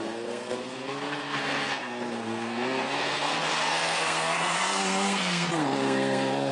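Rally car engine revving hard as it drives through a bend toward the listener, its pitch climbing and dipping with the throttle and getting louder, then dropping sharply as it passes close by near the end, with tyre noise on the icy gravel.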